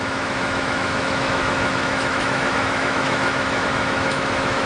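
Steady hum and hiss of a ship's engine-room machinery, with a constant low tone under it and a couple of faint clicks.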